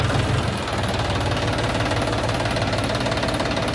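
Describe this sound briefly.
John Deere 5045 D tractor's three-cylinder diesel engine running steadily at low speed while the tractor is driven.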